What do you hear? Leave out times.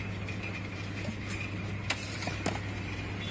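A steady low motor hum.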